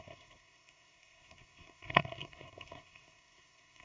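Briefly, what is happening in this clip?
A bicycle rolling over a bumpy dirt road, heard faintly as scattered small clicks and rattles of the bike and its handlebar-mounted camera.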